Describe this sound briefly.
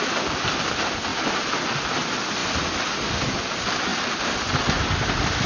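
Waterfalls pouring, a steady rush of falling water heard from one fall after another.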